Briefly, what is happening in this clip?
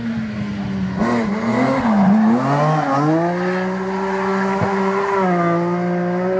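Rally car engine driven hard on a stage. The pitch climbs and drops again and again as it changes gear and lifts off, with a few sharp cracks along the way.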